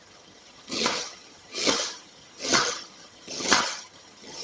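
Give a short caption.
Kitchen knife slicing a red onion into rounds on a plastic cutting board.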